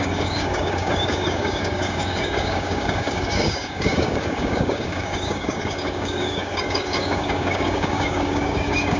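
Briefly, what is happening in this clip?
Takeuchi TB1140 crawler excavator running and working, its diesel engine sounding steadily while the machine swings and moves its boom, with metallic clanking and rattling from the steel tracks and attachments.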